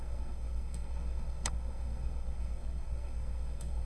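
Two sharp computer mouse clicks about a second and a half apart, with a couple of fainter ticks, over a steady low electrical hum.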